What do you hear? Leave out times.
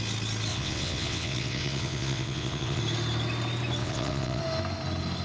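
Challenger armoured repair and recovery vehicle driving.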